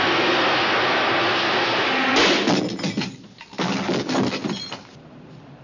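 A steady loud rushing noise. About two seconds in it gives way to a sudden crash and a second of cracking and splintering, as a door is forced and the wood around its lock breaks. More cracks and metallic clinks follow, with a brief ringing, before the sound drops to quiet room tone.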